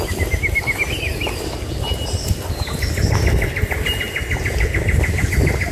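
Wild birds calling: a short rising run of chirps about half a second in, then a long, rapid trill of evenly repeated notes, about ten a second, from about two and a half seconds in, over a low background rumble.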